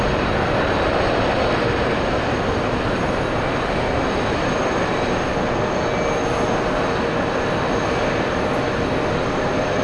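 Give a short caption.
Boeing 787 jet engines at takeoff power through the takeoff roll, lift-off and climb-out.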